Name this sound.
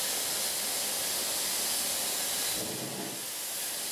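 steam locomotive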